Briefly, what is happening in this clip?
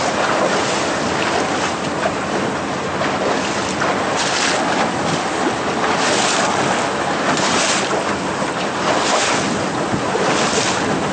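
Small motor boat running slowly offshore: a low steady engine hum under wind noise on the microphone and the wash of sea water.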